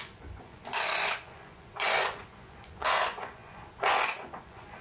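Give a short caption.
Ratchet wrench tightening the nut that holds a cable lug on a circuit breaker terminal. A few clicks and a quick run of ratcheting come first.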